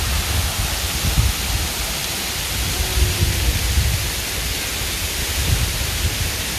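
Steady rushing of a waterfall, with gusts of wind buffeting the microphone in uneven low rumbles, strongest near the end.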